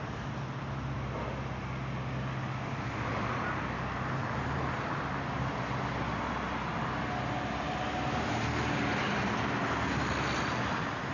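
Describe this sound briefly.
A Ferrari sports car's engine driving past and away.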